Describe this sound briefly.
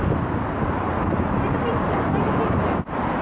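City street traffic: cars running and passing along a busy road, with a steady low engine hum in the first part.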